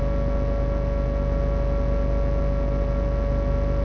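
A steady hum with one clear held mid-pitched tone over it and fainter steady tones above, unchanging throughout.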